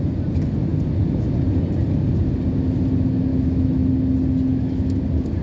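Steady engine and airflow noise inside a jet airliner's cabin during its descent for landing: an even low rumble with a steady hum that drops out for about a second near the start.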